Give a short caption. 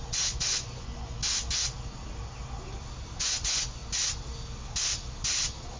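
Compressed air from a McGraw 8-gallon oil-free air compressor hissing out of the output coupler in about twenty short blasts, often in pairs. It is being bled off while the output regulator is turned down to 125 PSI.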